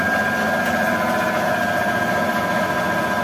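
Steady low hum of a household appliance running, with a few faint steady tones and no distinct events.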